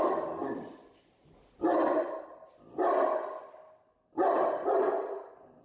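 A dog barking five times at uneven intervals, the last two in quick succession.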